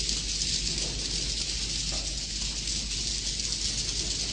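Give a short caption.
Many swiftlets twittering and clicking together in a steady, dense high-pitched chatter.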